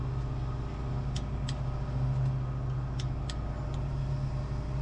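A steady low machine hum, like a running engine, under a handful of sharp single metallic clicks from a ratchet worked on the front wheel's spindle nut.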